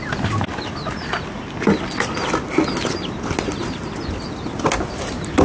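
Birds chirping in short, quick calls, with a few sharp knocks: a pair about one and a half seconds in and another pair near the end.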